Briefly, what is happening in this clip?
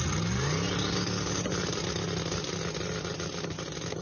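Modified sixth-generation Camaro drag car's engine idling loudly and choppily.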